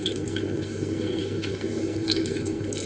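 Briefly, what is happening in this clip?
Raw chicken wings and drumsticks being laid by hand onto rice in a glass baking dish: faint wet squishes and a few small clicks, over a steady low hum.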